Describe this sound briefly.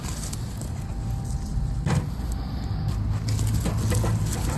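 Footsteps in leather boat shoes on sandy ground scattered with dry twigs, over a low rumble.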